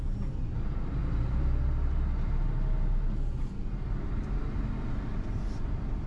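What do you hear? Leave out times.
Grab lorry heard from inside its cab while driving: a steady, heavy low rumble of engine and road noise, with a faint engine note that rises and falls.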